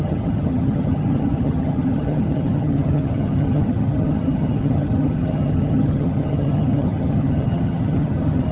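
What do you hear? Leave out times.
Scania K94UB city bus heard from on board while driving: the engine runs with its note rising and falling as the bus speeds up and eases off, over steady road rumble. A few short knocks and rattles come from the bus body.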